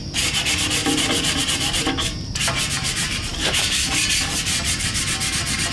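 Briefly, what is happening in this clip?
Steel exhaust header tubes being hand-sanded, quick back-and-forth scratchy strokes.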